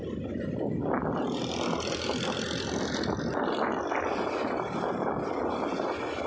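A vehicle on the move: steady, rough engine and road noise.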